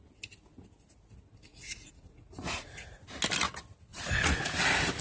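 Plastic bag rustling and crinkling as diecast toy cars are handled in it: a few short bursts about two and a half to four seconds in, then a longer, louder stretch of rustle near the end.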